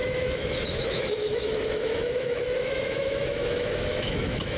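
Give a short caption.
Indoor electric go-kart at race pace heard from on board: the motor's whine rising and falling with speed through the corners, over a constant rumble of tyres and wind on the camera. Brief high tyre squeals come a few times as the kart slides through turns.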